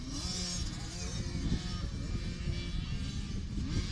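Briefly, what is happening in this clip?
Several motocross bikes racing on a dirt track, their engines revving up and down with overlapping rising and falling pitches.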